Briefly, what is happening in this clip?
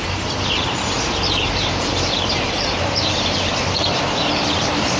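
A large feeding flock of common starlings chattering, with dense overlapping chirps and calls throughout.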